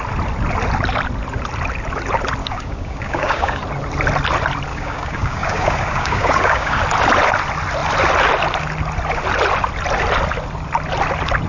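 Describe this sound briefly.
Shallow stony stream babbling over rocks: a steady rush of water broken by frequent small splashes.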